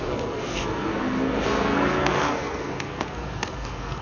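A vehicle passing by, its hum swelling and fading across the middle, followed by a few light clicks near the end.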